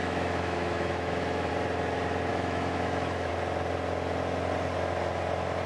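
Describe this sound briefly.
Steady cabin drone of a Piper Arrow in cruise: its four-cylinder Lycoming engine and propeller running at a constant setting, heard from inside the cockpit.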